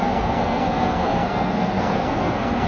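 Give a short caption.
Tobu 9050 series electric train accelerating through a subway tunnel.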